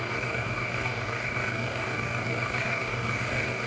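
Wen benchtop scroll saw running steadily, its blade stroking rapidly up and down as it cuts through wood, with a constant high whine over the fast, even rhythm of the strokes.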